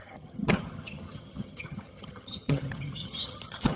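Table tennis rally: the ball knocking sharply off rackets and table, a string of clicks roughly a second apart, the loudest near the end.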